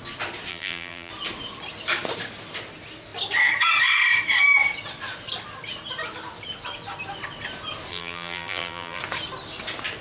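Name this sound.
rooster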